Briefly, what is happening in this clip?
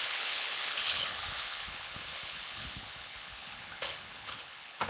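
Soy-based sauce poured into a hot wok of frying pork and sizzling hard, the sizzle slowly dying down as it cooks in. A wooden spoon stirs.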